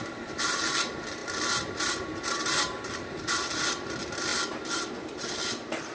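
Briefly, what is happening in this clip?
52-inch Hunter Studio Series Remote ceiling fan running, its motor making a steady rubbing, rasping noise with a thin whine, the level swelling and dipping unevenly; it sounds awful.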